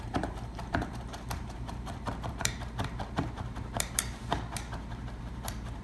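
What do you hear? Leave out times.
Light, irregular clicks and taps on a plastic cutting board as chopped parsley is scraped together and picked up with a knife and fingers.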